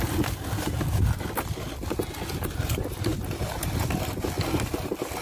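Hand-cranked metal grain mill grinding toasted pumpkin seeds: a low, continuous grinding rumble with irregular clicks and knocks from the burrs and crank.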